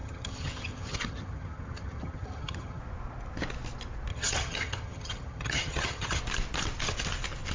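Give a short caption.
A deck of Abraham-Hicks oracle cards being shuffled hand to hand.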